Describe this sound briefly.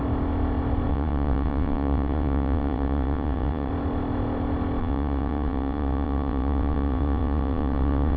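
Honda C70's small four-stroke single-cylinder engine running through an aftermarket banana-type ("pisang") exhaust as the motorcycle cruises. The exhaust note holds a steady pitch.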